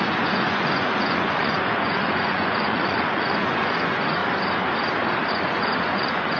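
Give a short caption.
Steady rush of wind through leafy trees.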